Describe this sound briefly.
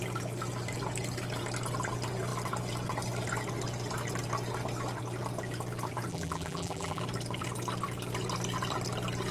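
Aquarium water trickling and bubbling from the tank's filter or aeration, over a steady low hum.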